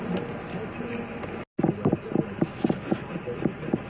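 Bare hand rubbing back and forth on a car's rear window glass: a quick, uneven series of short rubbing strokes, about three or four a second, starting a little under two seconds in after a quieter stretch.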